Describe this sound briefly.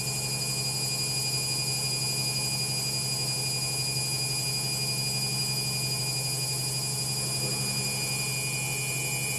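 LOGIK front-loading washing machine on its spin, running at a steady speed.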